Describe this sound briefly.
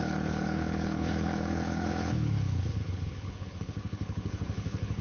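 Motorcycle engine heard from the rider's seat while riding.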